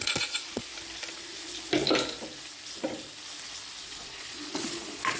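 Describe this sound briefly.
Chopped snake gourd tipped into a kadai of frying onion-tomato masala and stirred in with a spoon: scattered scrapes and knocks of the spoon against the pan over a light sizzle.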